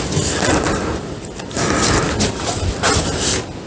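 Hands working netting twine with a plastic netting needle while tying a net onto a rope: soft rustling and a few quick rasping pulls of the cord, the sharpest about half a second in and near the end.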